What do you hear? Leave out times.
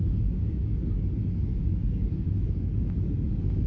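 Jet airliner cabin noise on the landing approach: a steady low rumble of the engines and rushing air heard from inside the cabin.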